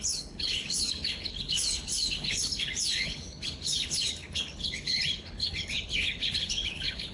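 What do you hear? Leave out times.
Domestic canary singing.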